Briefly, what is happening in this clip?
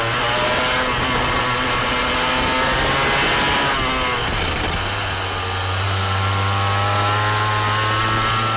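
Honda NS400R two-stroke V3 engine running steadily.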